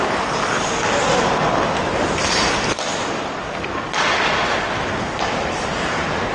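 Ice hockey play: skate blades scraping the ice over a steady rink hiss, with about five sharp clacks of stick and puck. The loudest clack comes about four seconds in.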